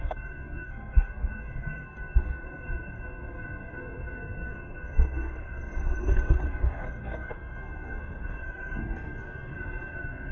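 Railroad crossing warning bells ringing steadily while the flashing signals are active. Low thumps come and go, the loudest about five to six and a half seconds in.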